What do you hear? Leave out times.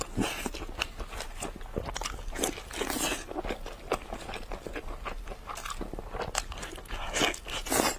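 Close-miked biting and chewing of glazed braised rib meat, with many small wet mouth clicks.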